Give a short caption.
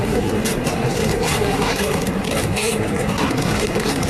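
Scissors snipping around a cut-out paper image in faint, scattered short snips, over a steady faint hum.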